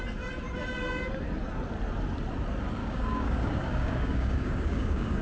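A vehicle horn sounds once for just over a second, one steady tone, over the low rumble of city street traffic, which grows a little louder in the second half.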